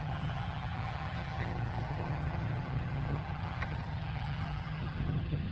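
Gusty wind rumbling on the microphone, with a faint steady engine hum under it.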